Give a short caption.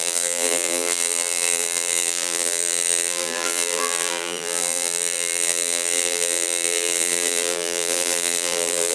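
Radio-controlled drift car sliding around the track, its hard drift tyres scrubbing across the smooth floor in a continuous noisy hiss that swells and fades as the car passes.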